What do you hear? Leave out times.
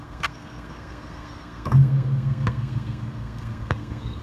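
Basketball bouncing and striking on an outdoor asphalt court: a dozen or so sharp, irregularly spaced thuds.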